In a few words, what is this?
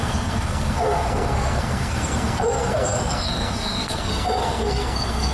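animal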